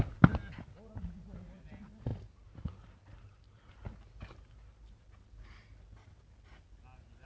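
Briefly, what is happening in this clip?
Football play on artificial turf: running footsteps and ball kicks.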